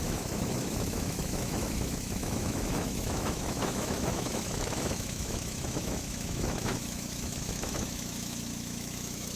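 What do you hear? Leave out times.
Motorboat engine running steadily at speed, with water rushing along the hull.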